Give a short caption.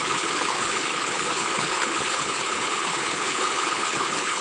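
Stream water rushing over rocks: a loud, steady hiss whose tone shifts abruptly a few times.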